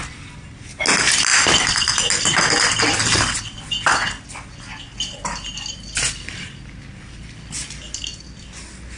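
Rapid metallic clattering and clinking for about two seconds, loudest near its start, followed by a few scattered clicks and taps.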